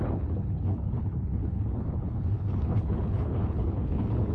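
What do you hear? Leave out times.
Zamperla Windstorm roller coaster train running on its steel track: a loud, steady rumbling of the wheels.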